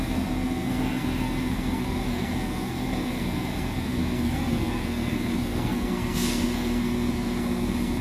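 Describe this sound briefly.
NI Railways Class 4000 diesel multiple unit standing at the platform with its diesel engines idling, a steady drone with a constant low hum.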